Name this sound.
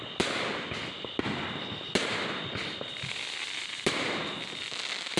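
fireworks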